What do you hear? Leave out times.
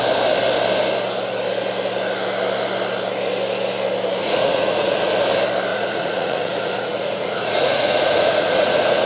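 Hair dryer blowing air onto wet alcohol ink on a linen panel, running steadily with a hum.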